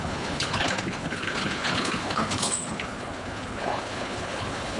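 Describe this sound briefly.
Steady hiss of room noise fading in.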